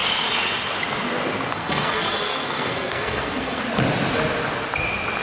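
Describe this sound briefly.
Table tennis play from several tables in a large, echoing sports hall: balls knocking on bats and tables, heard as many short, high ringing tones at different pitches.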